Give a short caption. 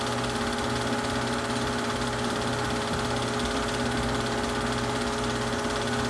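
Super 8 film projector running: a steady motor hum and whir from the mechanism.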